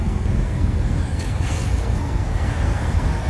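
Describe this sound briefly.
Road and engine noise heard from inside a moving car's cabin.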